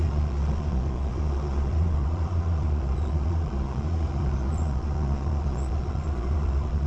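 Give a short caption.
Cessna 172 Skyhawk engine at idle power during the landing flare and touchdown, a steady low drone mixed with wind rush, heard inside the cabin.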